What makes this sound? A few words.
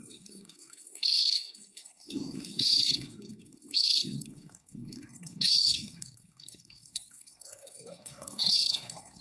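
white-eye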